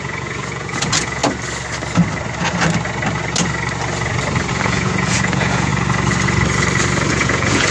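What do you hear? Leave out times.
A car engine idling steadily.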